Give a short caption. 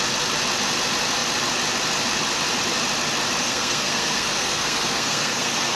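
2009 Cadillac DTS's 4.6-litre Northstar V8 idling steadily.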